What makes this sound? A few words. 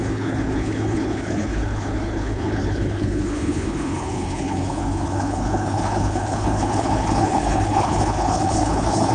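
tractor engine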